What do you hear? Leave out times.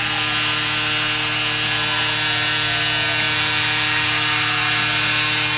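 Steady electrical mains hum on the broadcast audio feed: a constant low buzz made of several held tones, with no commentary over it.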